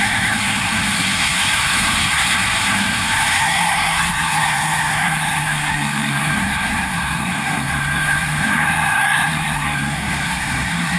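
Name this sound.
motorcycle engine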